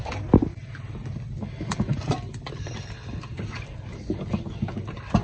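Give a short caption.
Irregular knocks and scrapes of a wooden stirring stick working stiff food in a metal pot over a wood fire.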